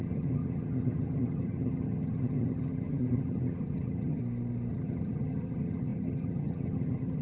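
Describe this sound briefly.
Steady, unchanging low electric hum of a reef aquarium's water pump, heard underwater.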